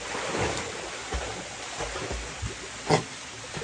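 Australian cattle dog swimming and paddling through a creek pool, water rushing and splashing around it in irregular strokes, with one loud sharp sound about three seconds in.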